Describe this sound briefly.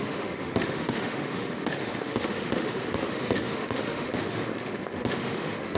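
Fireworks display.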